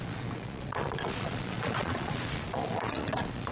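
A series of light, irregular clicks and taps, about ten of them, from small hard objects being handled.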